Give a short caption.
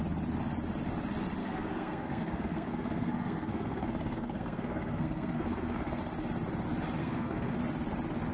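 Aircraft engine running loudly and steadily, with a constant engine hum and no sudden changes.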